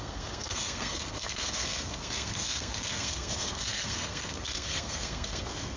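Dry fallen leaves crackling and rustling underfoot in quick, irregular bursts as a dancer whirls on them, starting about half a second in.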